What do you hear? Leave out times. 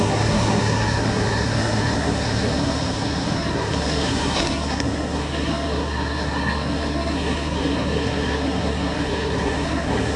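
Outboard motor of an inflatable boat running steadily at speed, a constant drone that neither rises nor falls.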